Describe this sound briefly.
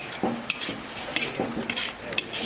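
Metal ladle scraping and clinking against an aluminium wok in irregular strokes, stirring a thick sweet-and-sour sauce with pineapple chunks.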